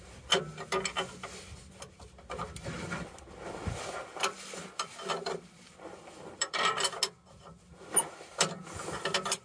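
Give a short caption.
A wrench turning the nut on an air-brake caging bolt, with repeated metal-on-metal clicks and scraping in irregular strokes. The tightening draws back the spring in the spring brake chamber, caging it to release the parking brake.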